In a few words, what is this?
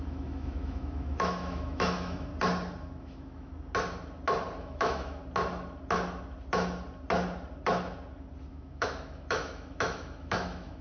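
hammer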